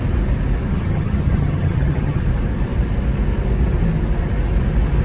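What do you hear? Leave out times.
BMW M340i's turbocharged inline-six running under steady road and tyre noise, heard from inside the cabin while driving.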